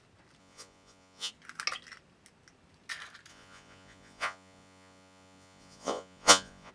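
Eggs being tapped and cracked on the rim of a cooking pot: scattered knocks and clinks, the two loudest close together near the end.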